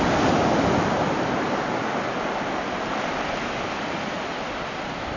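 Surf on the shore: a steady rush of breaking waves that swells about half a second in and then slowly fades.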